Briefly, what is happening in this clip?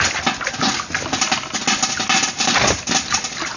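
Hands sloshing and rubbing cabbage and cucumbers in a basin of water, with steady splashing.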